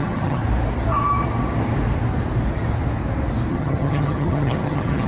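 Steady low outdoor rumble with a single short bird call about half a second in.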